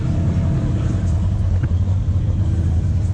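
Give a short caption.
ATV and side-by-side engines running, their revs rising and falling.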